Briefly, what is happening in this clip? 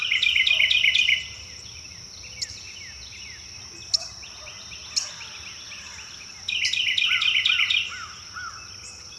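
Outdoor field sound.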